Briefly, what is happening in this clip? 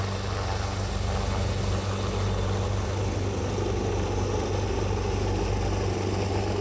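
Helicopter running close by: a heavy low rotor throb with a thin high whine.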